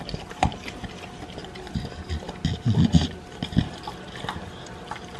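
A mother dog licking a newborn puppy: irregular wet licking and smacking sounds with soft clicks, and a towel rubbed over the wet puppy.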